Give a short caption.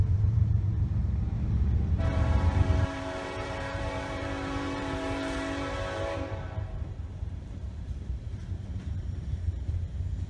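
A diesel locomotive running with a loud, deep, steady rumble.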